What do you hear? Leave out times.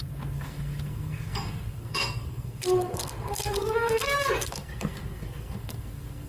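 A kitten's paws and claws scuffling and scratching on a carpeted cat tree as it bats at a string toy: scattered soft clicks and scrapes throughout.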